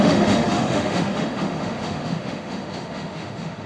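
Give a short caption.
Tail end of a freight work train passing: the cars' steel wheels clack over rail joints and the cars rumble, the sound fading steadily as the train rolls away until only a faint distant rumble is left.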